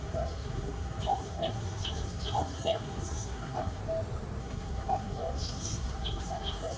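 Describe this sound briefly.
Night forest ambience: insects trilling steadily and shrilly.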